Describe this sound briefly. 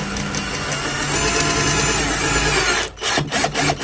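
Cordless drill driving a screw into a window frame.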